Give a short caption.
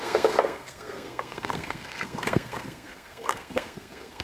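Pencil scratching on a plywood board while a cast-iron manual steering gearbox is held and shifted against it, with scattered knocks and rubs of metal on wood, as the box's bolt holes are marked on the wood.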